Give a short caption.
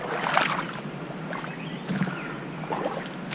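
Irregular rustling, brushing and scuffing of someone moving through creekside grass and brush while handling a fishing rod.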